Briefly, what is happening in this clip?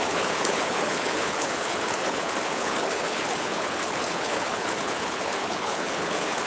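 Spring rain falling steadily: an even hiss of rain with individual drops ticking through it.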